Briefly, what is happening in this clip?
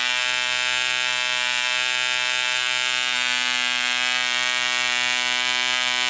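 2cc Owen Mate model diesel engine running steadily at constant speed on its test stand, a loud buzzing note that holds one pitch throughout.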